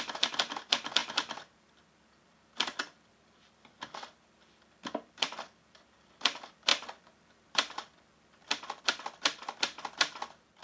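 Typewriter keys striking in short runs of quick strokes, separated by pauses of about a second.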